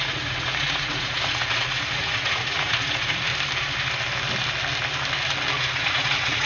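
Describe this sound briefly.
Two tilapia frying in mustard oil in a metal pan.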